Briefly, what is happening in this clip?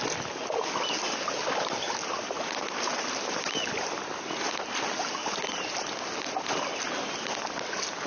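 Water splashing and lapping around a plastic kayak being paddled, with frequent small drips and splashes.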